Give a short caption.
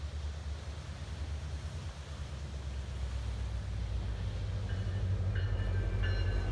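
Metrolink commuter train approaching and passing close, its low rumble building steadily louder.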